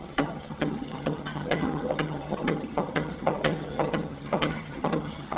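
Hand tool striking the wooden planks of a boat under construction: a steady run of sharp blows, about two a second.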